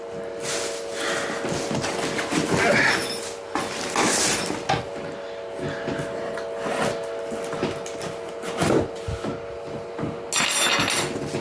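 Scattered clicks, knocks and rustles of gaming-chair parts and their packaging being handled and unpacked, with a sharper knock about four seconds in and a brief rustle near the end. A faint steady hum runs underneath.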